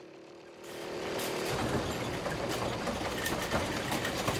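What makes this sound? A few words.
shopping cart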